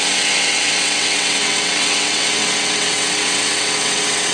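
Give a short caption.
Milwaukee M18 Fuel barrel-grip jigsaw's brushless motor running steadily at its fastest speed, with the orbital action off, its blade cutting a cope through primed wooden baseboard: a constant, even motor whine with the blade's rapid stroking.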